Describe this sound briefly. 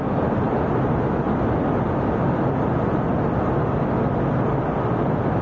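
Steady low rumble of city ambience, engine noise with a faint low hum underneath and no distinct events.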